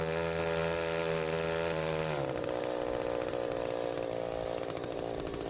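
Small weed-eater-engine gas outboard motor running loud and high-revving at full throttle. About two and a half seconds in it is throttled back to a lower, steady speed, then near the end it winds down and shuts off.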